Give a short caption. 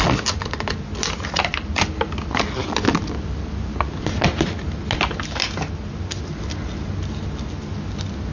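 Hands handling a Kinder Surprise egg's yellow plastic capsule, its paper leaflet and foil wrapper: a few sharp plastic clicks.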